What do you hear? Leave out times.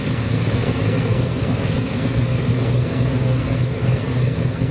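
Carbureted 408 cubic inch stroker V8, built on a Ford 351 Windsor Dart block with AFR heads, running steadily on an engine run stand.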